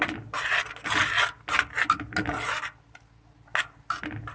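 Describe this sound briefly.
Metal spoon scraping against the bottom and sides of a metal pot while stirring instant noodles in broth.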